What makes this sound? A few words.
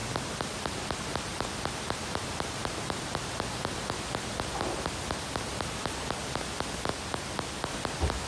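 clicking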